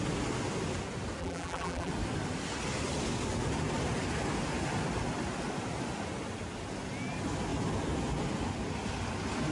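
Sea surf washing in, with wind buffeting the microphone; the noise swells and eases slowly.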